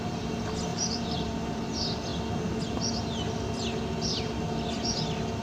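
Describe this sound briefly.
Hand-milking a Gir cow into a steel bucket of frothy milk.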